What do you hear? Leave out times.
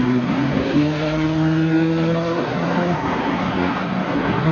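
Porsche 992 GT3's naturally aspirated flat-six accelerating away.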